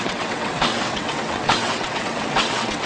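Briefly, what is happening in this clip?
Automatic sheet-fed offset printing press running.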